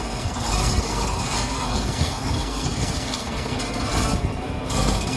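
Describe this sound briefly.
Hand chisel cutting a spinning wooden blank on a wood lathe: a continuous rasping scrape of the tool on the wood over a steady low hum.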